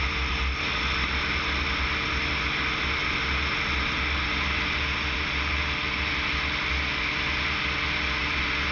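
Cosmos weight-shift microlight trike in cruising flight: its engine and pusher propeller run steadily, mixed with heavy wind buffeting on the microphone in the open cockpit.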